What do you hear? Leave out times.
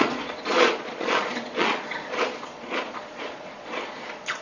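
A Pringles potato crisp bitten off.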